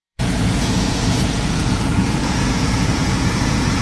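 Steady noise inside a stopped car's cabin: a low rumble with an even hiss over it, typical of an idling engine and ventilation fan. It starts abruptly about half a second in.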